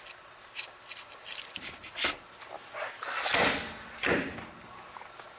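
Metal parts of a Delco Remy starter knocking together on a steel workbench as the field-frame case is fitted onto the armature and end plate: some light clicks, then two sharp knocks a little under a second apart past the middle.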